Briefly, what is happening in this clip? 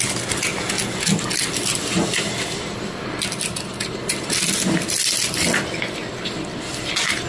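A cat biting and chewing a dried capelin held in a hand.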